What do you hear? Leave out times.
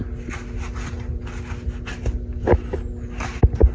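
A few light knocks and clicks of handling.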